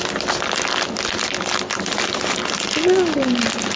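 Packaging being handled: irregular crinkling and rustling as a parcel is unwrapped.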